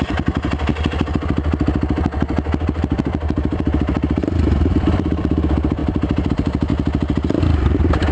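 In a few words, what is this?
dirt bike engine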